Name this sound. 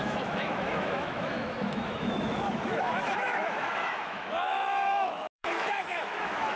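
crowd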